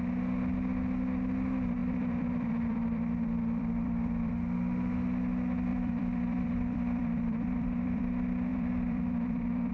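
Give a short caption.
Motorcycle engine running at a steady highway cruise, heard from on board the bike, with wind noise over the microphone.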